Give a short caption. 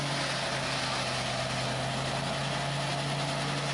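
Small single-cylinder petrol engine running a corn-cob chopper machine at a steady speed, a constant engine hum.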